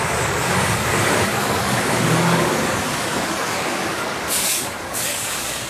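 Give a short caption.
Diesel engine of a semi tanker truck running as the truck crawls past through mud, growing louder as it comes close.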